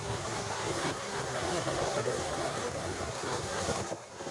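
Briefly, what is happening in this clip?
Small waves washing onto a sandy shore in a steady wash of surf, with wind noise on the microphone.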